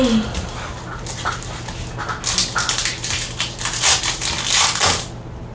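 Foil wrapper of a Pokémon trading-card booster pack crinkling in the hands, with irregular crackles mostly from about two to four and a half seconds in.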